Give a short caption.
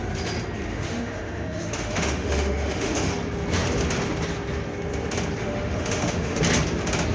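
Cabin ride noise of a Scania Citywide CNG city bus under way: a steady running rumble with a whine that slides up and down in pitch, and frequent rattles and clicks from the body and doors.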